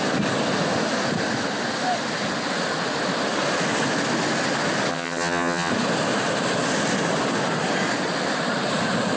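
Small surf breaking and washing up the sand around a shoreline rock, a steady rush of water. There is a brief bump about half a second in.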